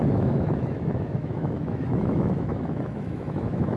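Engine and traffic noise from a vehicle moving along a busy street, steady throughout, with wind buffeting the microphone.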